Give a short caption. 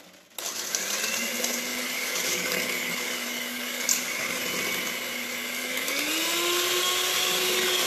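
Electric hand mixer beating batter in a stainless steel bowl.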